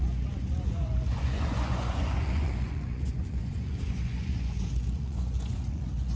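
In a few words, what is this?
waves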